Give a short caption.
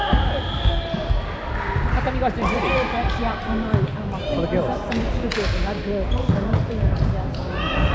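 Volleyballs being struck and bouncing on a hardwood court floor, a rapid scatter of sharp hits, mixed with players' voices calling out. All of it echoes in a large sports hall.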